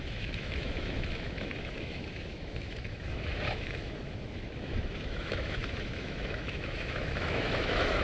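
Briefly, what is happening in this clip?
Wind rushing over the microphone and skis scraping and chattering over icy hardpacked snow during a fast descent.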